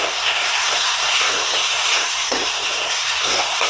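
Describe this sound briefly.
Oil sizzling steadily in a metal kadhai as whole spices and ginger-garlic paste fry. A ladle stirring through them scrapes and clicks against the pan now and then.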